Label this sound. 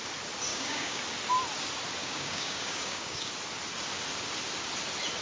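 ambience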